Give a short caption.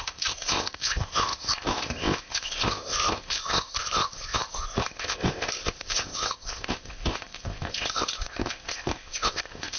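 Close-miked crunching of thin, brittle ice being bitten and chewed: a dense, unbroken run of sharp cracks and crackles.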